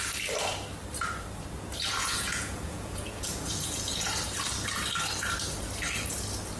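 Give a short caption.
Water poured in a stream from a plastic squeeze bottle into a stainless-steel Thermomix mixing bowl, splashing and trickling, with a few brief pauses in the pour as it is measured out.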